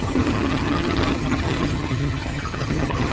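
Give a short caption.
Mountain bike riding fast down a dirt singletrack: wind buffeting the microphone and tyres rumbling over dirt and roots.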